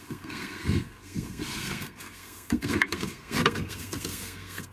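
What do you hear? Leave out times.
Wooden floorboards and hatch panels being handled and shifted.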